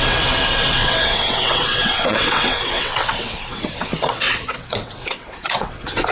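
A hand tool clicking and scraping on radiator hose clamps as the small overflow and bypass hoses are worked loose, in sharp, irregular clicks and knocks from about two seconds in. A steady hiss runs underneath before the clicks start.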